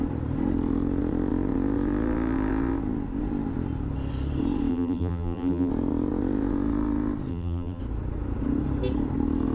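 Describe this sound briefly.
Sport motorcycle engine running while riding at low speed in traffic, its pitch rising and falling gently with the throttle over a steady low rumble.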